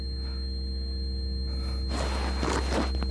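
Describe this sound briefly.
A low sound-design drone of steady held tones, swelling slowly in loudness.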